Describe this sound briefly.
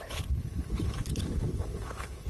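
Rustling and scuffing as a person moves about and handles a young corn plant with a gloved hand, with a few short sharp clicks. A low rumble of wind on the microphone runs underneath.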